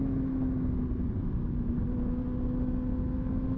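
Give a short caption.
Suzuki GSX-R1000 sport bike's inline-four engine running hard under way.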